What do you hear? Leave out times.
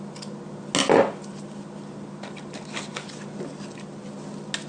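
Scissors cutting through craft material.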